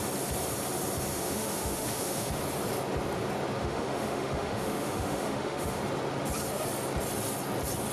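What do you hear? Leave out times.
Butter sizzling and hissing steadily as a heated knife melts its way through the block.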